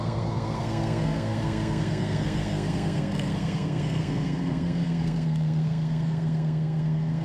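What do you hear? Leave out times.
Arctic Cat M800 snowmobile's two-stroke twin engine, fitted with a BMP aftermarket exhaust can, running hard under way at fairly steady high revs.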